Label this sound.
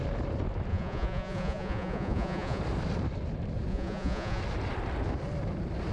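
wind noise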